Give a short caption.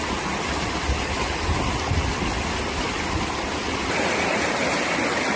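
Shallow river water rushing and splashing over rocks and stones, a steady rushing noise.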